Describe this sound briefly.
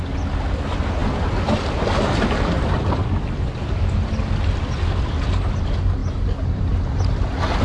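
Steady outdoor wind and water noise over the harbour: a constant low rumble with a hiss of moving water.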